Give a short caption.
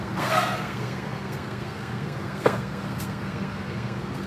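A car running, heard from inside the cabin: a steady engine and road hum, with scattered small clicks and knocks.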